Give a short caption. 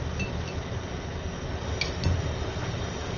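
A few light clinks and taps of dishware as cooked salmon heads are picked apart by hand in a pot.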